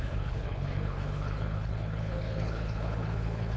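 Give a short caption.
Kawasaki Z900 inline-four engine running at city speeds with its rear exhaust tip removed, leaving only the pre-muffler box open.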